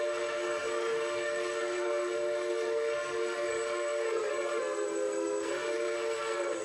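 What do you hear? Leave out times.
Several geared steam locomotives' whistles (Shays and a Climax) sounding together as a loud chord of different pitches. They blow in long held blasts with short breaks.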